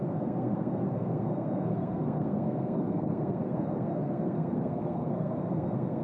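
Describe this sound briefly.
Jet airliner cabin noise in cruise: the engines and the air rushing past the fuselage make a steady, low, even rush with a faint constant hum, no change in level.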